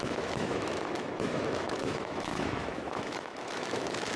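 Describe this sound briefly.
A 51-shot, 30 mm Riakeo Peking Opera 1 firework compound cake firing: a quick stream of shot launches and shell bursts with dense crackling between them.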